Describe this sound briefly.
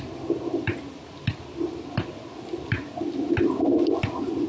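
A volleyball being bumped and set repeatedly off bare forearms and hands.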